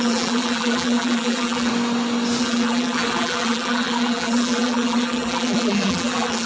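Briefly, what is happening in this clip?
Steady machine hum with one constant low tone and an even hiss.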